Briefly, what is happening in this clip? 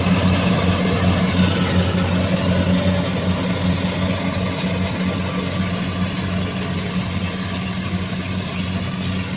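Kubota rice combine harvester running while it cuts: a steady diesel engine note under the noise of its machinery.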